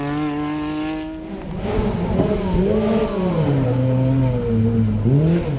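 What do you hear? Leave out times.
Rally car engine at full throttle, its pitch climbing and dropping sharply at two quick upshifts.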